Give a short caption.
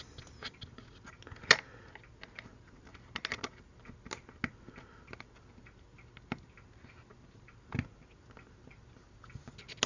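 Scattered light clicks and rustling from hands working a hobby component tester: fitting a capacitor into its test socket and pressing its test button.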